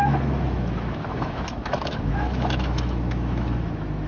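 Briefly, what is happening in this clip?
Toyota Land Cruiser 80 Series engine heard from inside the cab, running at crawling speed over rock ledges, with scattered knocks and rattles from the truck body and gear.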